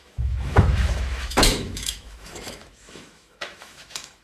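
A door banging shut with heavy thumps, two loud knocks within about a second, followed by a few lighter knocks near the end.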